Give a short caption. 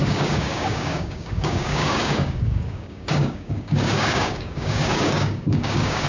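Homemade hardboard crosscut sled pushed back and forth along a table saw's top, its runners scraping and rubbing in the table grooves through several strokes. A few sharp knocks come as it stops and changes direction. The sled is being tested for its slide: it works but tends to bind against the sides.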